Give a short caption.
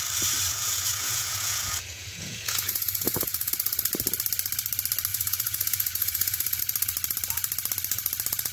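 Battery-powered Thomas & Friends toy engines whirring and rattling as their motors drive geared wheels along plastic track, two engines pushing against each other.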